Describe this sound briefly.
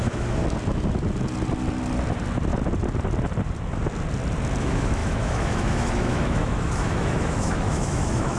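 KTM 690 SMC R supermoto's single-cylinder engine under hard riding, heard from on board the bike with heavy wind rush over the microphone; the engine note rises and falls as the rider accelerates, shifts and rolls off for corners.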